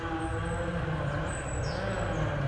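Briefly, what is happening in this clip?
Small woodland birds chirping and calling over a low steady rumble.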